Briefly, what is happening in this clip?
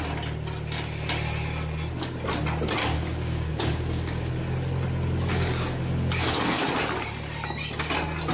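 Excavator's diesel engine running.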